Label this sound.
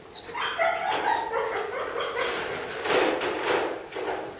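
dog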